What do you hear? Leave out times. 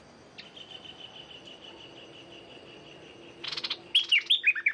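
Bulbul giving rapid, sharp chattering call notes in long bouts.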